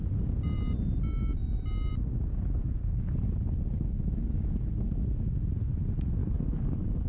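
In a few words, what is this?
variometer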